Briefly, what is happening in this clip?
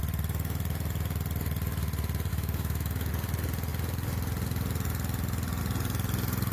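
Gasoline snowblower engine running steadily under load while it throws snow.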